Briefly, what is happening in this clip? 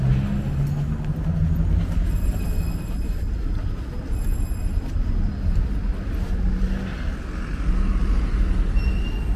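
City street traffic.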